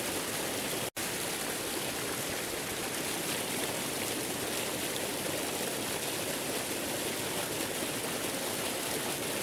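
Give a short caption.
Waterfall.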